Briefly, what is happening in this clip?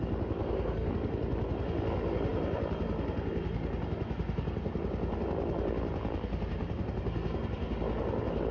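Bell 205 helicopter hovering just above the pad.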